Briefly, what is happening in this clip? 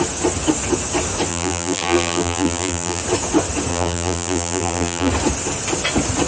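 Mason Machine Works 0-6-4T Mason Bogie steam locomotive running, heard from its cab: a steady hiss of steam over a fast, even beat from the moving engine, with occasional sharp clanks.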